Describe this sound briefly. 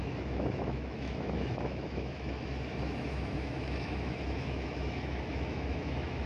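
A tug boat's diesel engine running steadily while it tows a loaded barge, a continuous deep throb with rushing noise over it, heard from the tug's aft deck.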